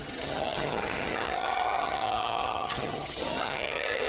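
Men shouting from around a fight cage, with long yelled calls echoing in a large hall. Two dull thumps come through, one at the start and one about three seconds in.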